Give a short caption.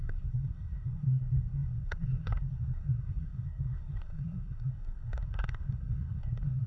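Car driving, heard from inside the cabin: a steady low rumble of engine and road noise, with occasional faint clicks and knocks at irregular times.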